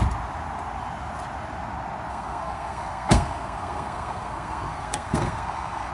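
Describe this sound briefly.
Car doors of a 2017 Toyota Prius Prime being shut and opened: three dull thuds.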